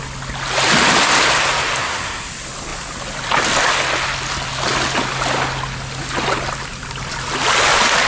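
Small waves washing onto a sandy beach, swelling and falling back three times, with a steady low hum underneath.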